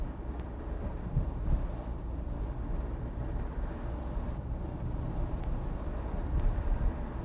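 Car interior noise while driving: a steady low rumble of engine and tyres on the road, with a couple of small bumps.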